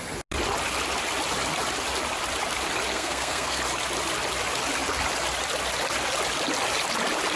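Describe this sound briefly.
Shallow mountain creek running over rocks: a steady rushing of water.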